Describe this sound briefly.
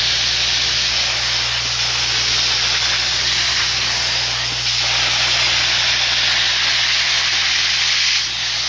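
Upholstery extraction tool drawn across a fabric sofa cushion.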